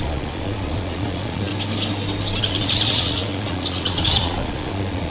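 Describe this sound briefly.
Zebra finches chirping.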